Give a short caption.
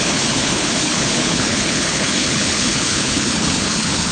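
Twin Rolls-Royce Trent XWB-84 turbofans of an Airbus A350-900 running at taxi power.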